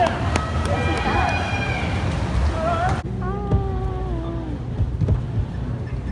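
Spectators shouting and cheering over splashing water in an echoing indoor pool hall during a swimming race. About three seconds in, this cuts off suddenly to a quieter room where a single voice calls out one long, wavering note.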